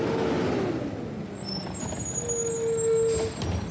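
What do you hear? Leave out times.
Automated side-loading garbage truck at work.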